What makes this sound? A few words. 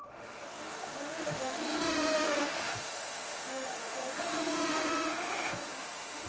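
shop vacuum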